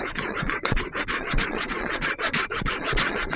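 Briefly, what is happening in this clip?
Handsaw cutting through wood in quick, steady back-and-forth strokes, rasping without a pause.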